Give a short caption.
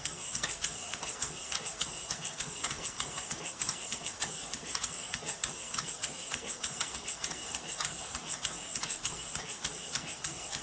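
Stuart S50 model horizontal steam engine running fast on compressed air: a rapid, even patter of exhaust puffs and clicking motion work over a steady hiss.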